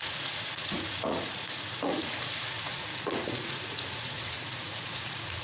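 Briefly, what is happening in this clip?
Onions with ginger-garlic frying in oil in a non-stick pan: a steady quiet sizzle.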